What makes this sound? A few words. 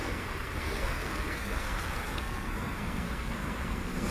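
sea waves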